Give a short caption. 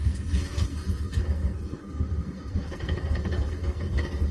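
Eggs and slices of meat sizzling in a skillet on a propane camp stove, over a steady low hum.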